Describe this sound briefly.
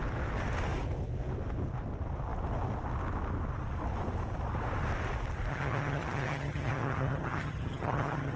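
Strong wind buffeting a helmet-camera microphone at speed, a loud, steady rumble with constant fluttering gusts.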